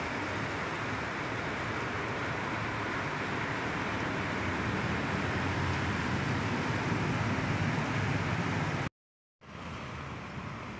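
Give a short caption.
Heavy rain falling steadily while motor vehicles drive through flood water on the road.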